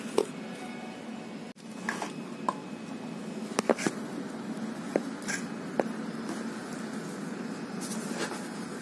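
Scattered light clicks and taps of hands handling craft items, over a steady low hum.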